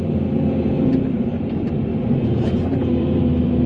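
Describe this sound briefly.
Volvo excavator's diesel engine running steadily while the bucket digs into soil, with a few light clicks and knocks scattered through.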